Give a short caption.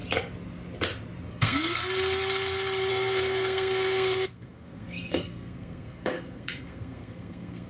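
Electric blade coffee grinder grinding beans to a medium grind.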